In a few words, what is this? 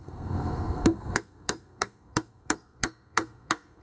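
hammer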